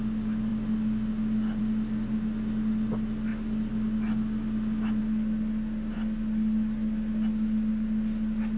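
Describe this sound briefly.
A steady low hum, with faint, scattered small clicks and scrapes of a sculpting tool working oil-based modelling clay.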